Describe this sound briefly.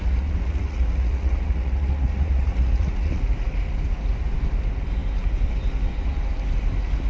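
Wind rumbling steadily on the microphone, with water washing against the concrete breakwater blocks and a faint hum that comes and goes from a large container ship passing close by.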